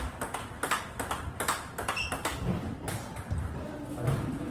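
Table tennis balls being struck with rubber paddles during backhand drive practice, a quick run of sharp clicks of ball on paddle and table. The run thins out after about two and a half seconds to a few scattered clicks.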